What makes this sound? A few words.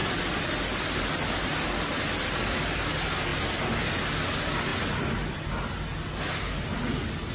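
pressure washer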